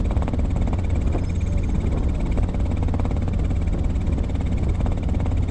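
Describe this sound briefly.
Robinson R22 helicopter in cruise flight heard from inside the cockpit: the piston engine and main rotor make a loud, steady, deep drone.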